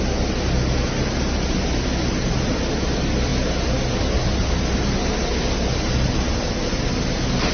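Large 5-axis CNC router running, its spindle machining a block: a steady, even, hiss-like noise with a faint low hum.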